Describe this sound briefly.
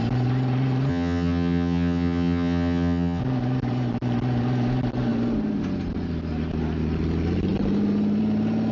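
Off-road 4x4 engine revving hard under load.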